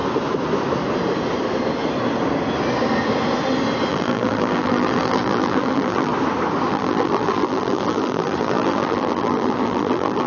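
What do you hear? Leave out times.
Autorack freight cars rolling past close by, a loud, steady rumble and rattle of steel wheels on the rails.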